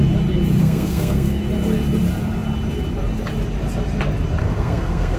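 A man's low voice reciting a du'a (Islamic supplication) in Arabic, fading after about two seconds, over a steady low rumble.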